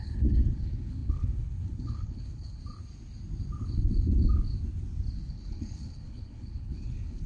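Village birds calling: one bird repeats a single short note about every three-quarters of a second, over a fast, high, pulsing chirp. Two gusts of low rumble come about half a second in and again about halfway through.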